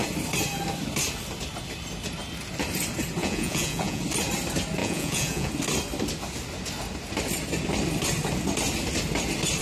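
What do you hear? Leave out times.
Indian Railways passenger coaches rolling past as the train departs, their wheels clattering over the rail joints with a steady run of sharp clicks over a low rumble. The clatter grows gradually louder as the train picks up speed.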